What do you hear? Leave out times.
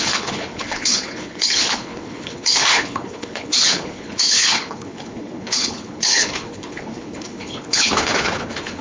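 Metal wok spatula scraping and clanking against the wok while stirring food in a thickened sauce.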